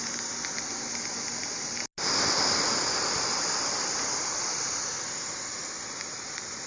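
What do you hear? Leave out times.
Water spraying from a handheld garden hose nozzle onto grass.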